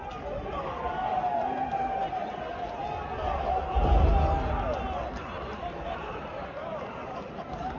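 Arena crowd shouting and cheering during a wrestling match, with one heavy low thud of a body landing on the ring mat about three and a half seconds in.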